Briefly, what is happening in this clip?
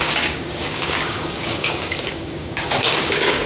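Paper butter wrappers being peeled and handled: irregular crinkling and rustling with light taps and clicks.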